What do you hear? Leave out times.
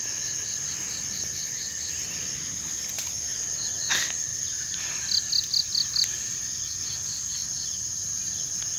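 Crickets and other insects at dusk: a steady high-pitched trill throughout.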